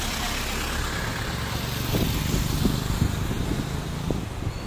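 A road vehicle passing along the road, a broad rumble that swells in the middle and eases off toward the end.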